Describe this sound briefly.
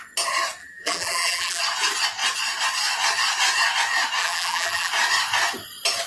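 A metal spoon stirring and scraping a thin sauce around a frying pan.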